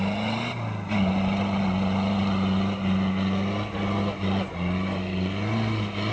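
Toyota Land Cruiser KZJ70's 3.0-litre turbo-diesel four-cylinder engine pulling under load up a steep muddy slope. The revs dip briefly about a second in, then hold steady.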